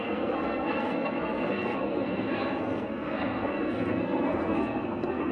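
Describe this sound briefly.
Kawasaki C-1 transport's twin turbofan engines running as it flies past: a steady loud engine noise with a high whine that slowly falls in pitch.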